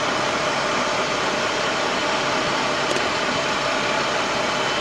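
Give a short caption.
LAV III armoured vehicle's diesel engine running steadily, heard from inside the hull.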